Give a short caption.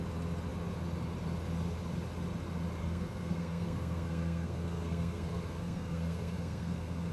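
Kubota DC-105X combine harvester's diesel engine running steadily as the machine cuts and threshes rice, a continuous low drone.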